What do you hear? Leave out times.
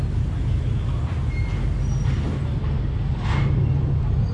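A docked ferry's engines running with a steady low rumble, under faint chatter of passengers.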